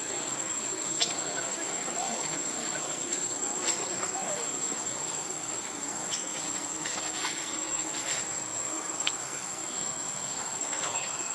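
Insects droning steadily at one high pitch, with a few faint scattered clicks over quiet outdoor background.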